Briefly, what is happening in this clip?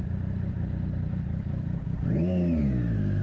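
Triumph Daytona 675's inline three-cylinder engine through an Arrow exhaust, ridden at low speed. The revs climb and drop back repeatedly.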